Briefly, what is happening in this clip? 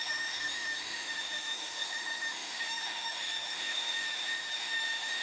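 Electric rotary polisher running with a steady whine as it buffs a plexiglass panel.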